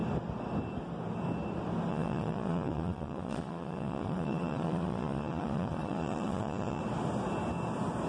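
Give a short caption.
NJ Transit push-pull train of bilevel coaches rolling into the station and slowing almost to a stop, with a steady rumble of wheels on the rails.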